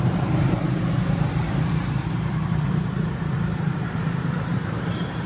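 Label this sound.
vehicle engine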